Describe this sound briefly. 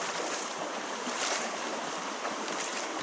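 Water splashing and sloshing as a person wades through a shallow stream and beats its surface with a bamboo pole, with repeated sharper splashes.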